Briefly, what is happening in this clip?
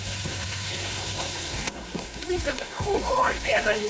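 Chopped green vegetables sizzling as they fry in a metal wok, while a spatula stirs and scrapes them against the pan in frequent short scrapes.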